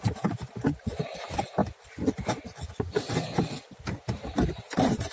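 A cabin air filter being worked by hand into its housing under the dashboard: irregular light knocks, clicks and rubbing of the filter against the plastic housing.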